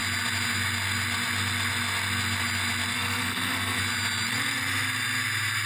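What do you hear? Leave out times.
Quadcopter's electric motors and propellers buzzing steadily as heard from the onboard camera.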